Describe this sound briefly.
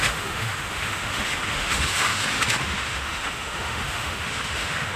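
Wind rushing and buffeting over the microphone of a rider on a Honda SP125 motorcycle.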